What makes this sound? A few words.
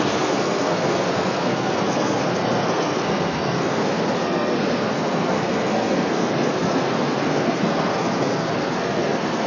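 river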